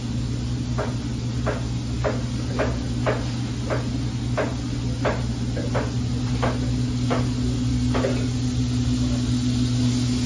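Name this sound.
knocking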